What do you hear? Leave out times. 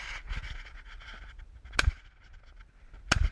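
Shotgun shots fired up at birds in the treetops.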